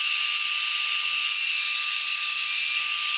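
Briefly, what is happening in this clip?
Electric router spindle running at high speed with a router bit cutting a profile along a wooden strip: a steady whine over the hiss of the cut.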